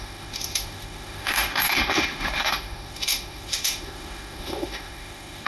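Small steel banjo bolts and fittings clicking and clinking against each other and the plastic as a hand sorts through a parts box. The light clicks are scattered, with a cluster about one and a half seconds in and one sharper, louder knock near the end.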